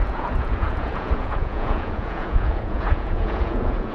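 Steady jet roar from the Red Arrows' formation of BAE Hawk T1 jet trainers flying overhead.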